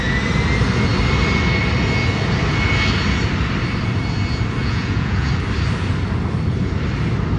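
Twin turbofan engines of a J-AIR Embraer E190 at takeoff power during its takeoff roll. A whine rises in pitch and levels off about a second in, over loud, steady engine noise.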